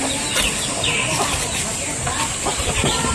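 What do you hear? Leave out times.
Chickens, faint: many quick, high, falling peeps over a lower, wavering drawn-out clucking call.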